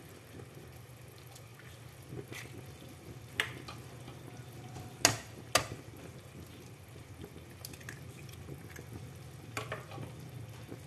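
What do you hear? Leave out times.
Eggs tapped and cracked on the edge of a pot.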